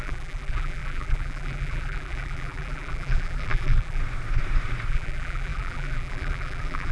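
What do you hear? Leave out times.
Wind buffeting a GoPro's microphone on a mountain bike ridden along dirt singletrack, a low rumble that swells and fades, with sharp knocks and rattles of the bike and camera over trail bumps.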